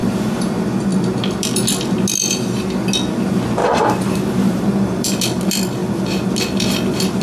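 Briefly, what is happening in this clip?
Small metal clicks and clinks of a socket driver and a steel mounting bracket as a bolt is fitted and loosely tightened on an LED pod light, with a few louder knocks. A steady low hum runs underneath.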